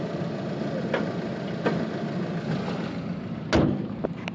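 Honda Civic's four-cylinder engine idling steadily with faint clicks. About three and three-quarter seconds in, a single loud slam as the hood is shut, after which the idle sounds quieter and muffled.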